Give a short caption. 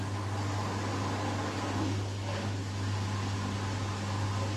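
Hoover Dynamic Next washing machine in its final spin, the drum turning at high speed with a steady motor hum and whine.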